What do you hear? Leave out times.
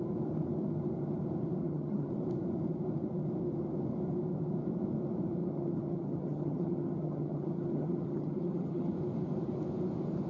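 Steady cabin noise inside a Boeing 757-200 in flight: the drone of its Pratt & Whitney PW2037 engines and the airflow over the fuselage, heard from a window seat as a low, even noise that does not change.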